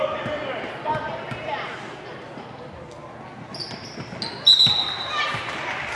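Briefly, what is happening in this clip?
Basketball thudding on a gym's hardwood floor and hoop during free throws, the hits echoing around the hall.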